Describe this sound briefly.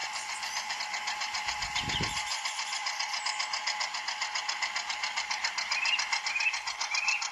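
Small electric motor and plastic gearbox of a miniature toy tractor running steadily as it drags a cultivator through sand, a fast, even buzzing whine.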